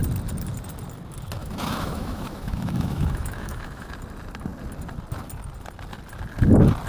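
Inline skate wheels rolling over rough asphalt, a low rumble that swells with each stride, loudest near the end.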